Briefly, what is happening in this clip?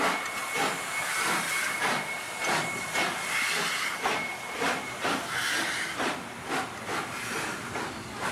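Ol49 steam locomotive starting away with its train: steam hissing from the cylinders.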